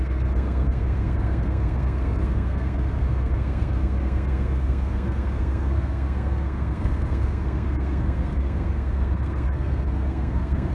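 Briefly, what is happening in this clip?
Car driving steadily on an asphalt road, heard from inside the cabin: an even, deep rumble of engine and tyre noise.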